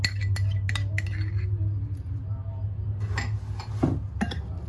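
Metal spoon clinking and scraping against a ceramic bowl in a few sharp separate knocks while red pepper paste is mixed into crushed garlic, over a steady low hum.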